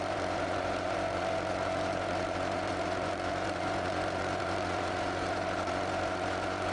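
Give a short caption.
RPS Hawk 250's single-cylinder four-stroke engine, fed by a Keihin PWK30 carburetor and exhausting through a de-catted CRF230 pipe, running at steady cruising revs with almost no change in pitch. It is heard through the handlebar-mounted camera's own microphone, with a steady hiss of wind and road noise under it.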